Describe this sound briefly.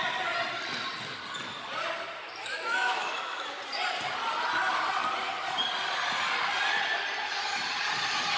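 Basketball being dribbled on a gym's hardwood floor amid the continuous chatter and calls of players and spectators, echoing in the large hall.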